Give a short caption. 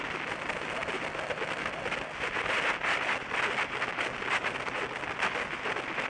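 Wind buffeting a motorcycle camera's microphone at road speed in uneven gusts, over a steady low drone from the engine and tyres.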